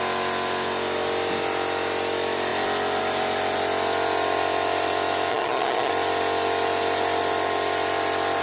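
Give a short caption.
Compressed-air spray gun hissing steadily as it sprays wood polish onto a headboard, over the constant hum of its compressor motor.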